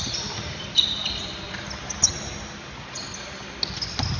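Basketball game on a hardwood court: sneakers squeaking in short, high chirps and the ball bouncing with sharp knocks, in a large reverberant hall.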